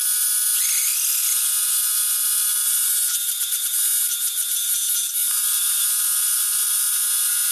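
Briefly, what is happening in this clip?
Milling machine spindle running a twist drill through a metal plate, cutting holes.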